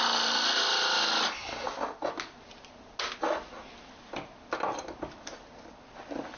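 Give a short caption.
Electric drill drilling out a hole in a cast-metal part, enlarging it before the hole is tapped for a thread.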